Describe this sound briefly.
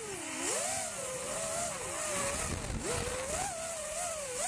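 Eachine Wizard X220 racing quadcopter's brushless motors and 5-inch props whining, the pitch swinging up and down constantly with throttle as it flies acro through racing gates. Heard up close from the quad itself, with a gusty hiss of rushing air.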